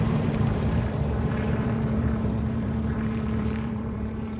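A late-1930s sedan's engine running as the car pulls away, with a low rumble and a steady hum that slowly fade.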